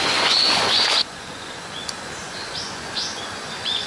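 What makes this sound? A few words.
footsteps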